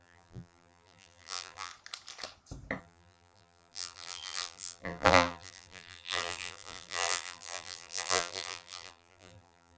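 A foil trading-card pack wrapper being torn open and crinkled by hand, in irregular crackling bursts that start about one and a half seconds in and are loudest in the second half.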